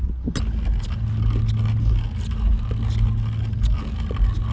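Wet rope being hauled up hand over hand over a boat's gunwale to raise a hoop net, with irregular scraping and small clicks. A steady low hum runs underneath and grows stronger about a second in.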